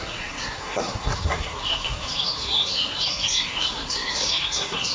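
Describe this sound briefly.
Songbird singing a long, fast run of high repeated notes.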